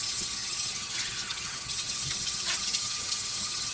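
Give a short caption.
Kitchen sink faucet running.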